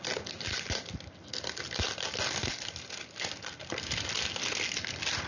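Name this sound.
plastic wrapping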